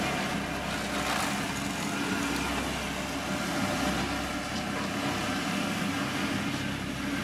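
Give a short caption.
Diesel engine of a heavy road-building machine running steadily, a constant drone with no marked change in speed.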